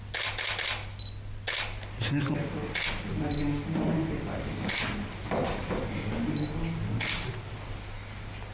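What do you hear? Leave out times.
Camera shutters clicking while a group photo is taken.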